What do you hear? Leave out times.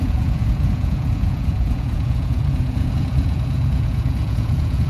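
Buell X1's air-cooled 1203 cc V-twin idling steadily through a Vance & Hines exhaust.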